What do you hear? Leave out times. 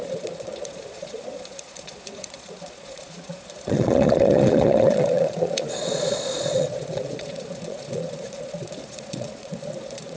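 Scuba diver breathing through a regulator underwater.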